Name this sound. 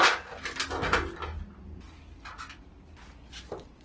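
ultrasonic cleaner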